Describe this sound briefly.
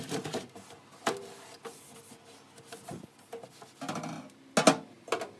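A cloth wiping and rubbing over a stainless steel gas stovetop and a tiled wall, in stretches of soft scrubbing broken by small knocks.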